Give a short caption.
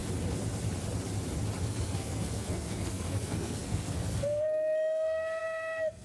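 Steam locomotive Ward Kimball heard from its cab, first as a steady rushing noise while it runs.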